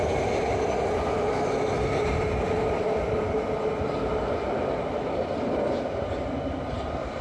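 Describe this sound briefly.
BART train pulling out of the station.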